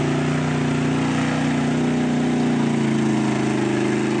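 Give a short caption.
Engines of lifted Chevrolet pickup trucks revving hard in a mud bog, the pitch climbing and dropping again and again as the tyres dig through the mud.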